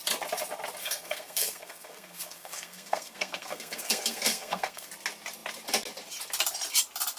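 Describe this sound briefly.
Irregular metallic clicks and clinks of a desktop PC case, its drive trays and screws being handled and fitted together.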